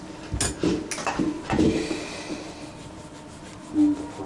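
Gloved hands rubbing a newborn kitten in cotton wool, with a few sharp clicks and clinks of metal surgical instruments in the first two seconds. A brief low hum comes near the end.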